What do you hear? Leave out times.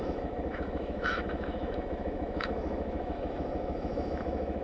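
Honda Monkey's 125cc single-cylinder engine running steadily and fairly quietly, with a few sharp clicks.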